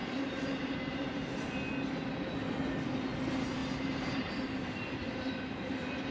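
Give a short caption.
Double-stack intermodal freight cars rolling past steadily: a continuous rumble of steel wheels on the rails with a steady low hum, and thin high squeals that come and go.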